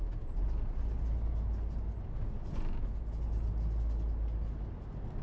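Inside the cab of a moving MAN HGV: a steady deep engine and road rumble with small creaks and rattles from the cab, and a sharper knock about two and a half seconds in. The rumble eases briefly around four and a half seconds in and then picks back up.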